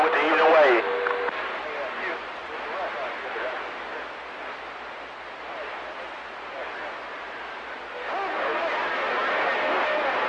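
CB radio receiving a weak one-watt station: a distant voice comes through muffled and unintelligible under steady static hiss, with a steady whistle under it for the first second and a half. The signal fades down in the middle and strengthens again near the end.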